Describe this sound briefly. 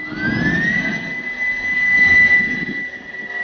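A high mechanical whine that rises in pitch.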